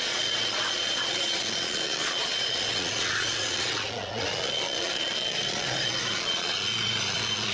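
Cordless handheld electric blower running steadily with a high whine, blowing rinse water off a car's paint and chrome. The whine dips briefly about halfway through and then picks up again.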